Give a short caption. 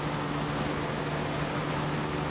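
Steady hum of a running machine: a constant low drone under an even hiss, unchanging throughout.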